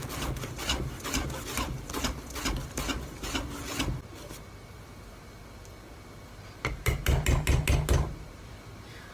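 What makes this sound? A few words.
whisk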